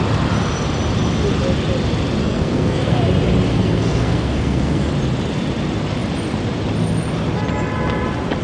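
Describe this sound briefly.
City street traffic: a steady low engine rumble over a general traffic hiss.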